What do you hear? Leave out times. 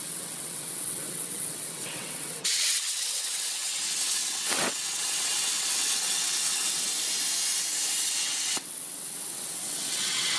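CNC plasma cutting torch cutting steel plate.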